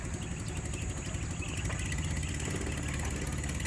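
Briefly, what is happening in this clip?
Steady outdoor ambience: a continuous low rumble with a faint, thin high whine over it and a few faint brief chirps.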